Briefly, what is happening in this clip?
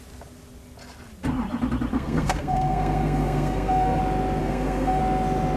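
Two clicks of the key in the ignition.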